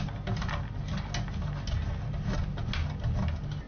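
Block of cheese being grated on the coarse side of a stainless steel box grater: a run of quick scraping strokes, with a couple of sharper clicks.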